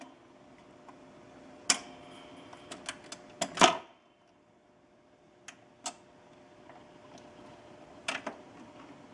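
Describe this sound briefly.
Mechanical clicks and clunks from a 1958 Columbia portable phonograph's VM record changer, over a faint steady hum.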